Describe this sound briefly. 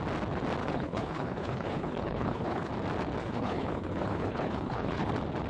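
Wind rushing over the microphone held out of a moving train's window, with the train's own running noise underneath as a steady, unbroken rush.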